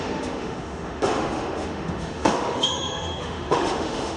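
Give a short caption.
Tennis rally on an indoor hard court.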